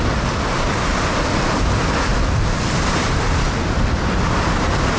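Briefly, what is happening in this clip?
Ocean waves surging and breaking against the foot of a rock cliff in a steady wash, swelling louder a couple of times, with wind rumbling on the microphone.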